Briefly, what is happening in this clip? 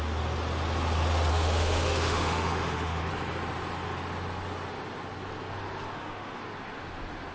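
City street traffic ambience.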